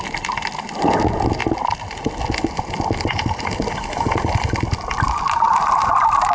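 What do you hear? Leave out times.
Sea water heard underwater: muffled sloshing and gurgling in irregular surges.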